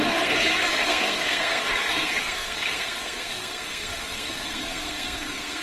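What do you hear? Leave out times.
Toilet flushed by hand-opening a gate valve on the brass water pipe above the bowl, with no tank or lever.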